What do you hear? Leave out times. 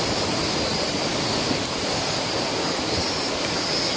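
Mountain stream rushing over stones: a steady, even rushing noise.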